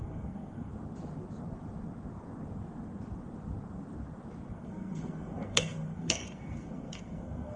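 Click-type torque wrench tightening a saildrive bolt: a few faint ticks, then two sharp metallic clicks about half a second apart near five and a half seconds in, the wrench's click-clack signalling that the bolt has reached its set torque.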